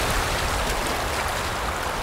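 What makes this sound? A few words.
water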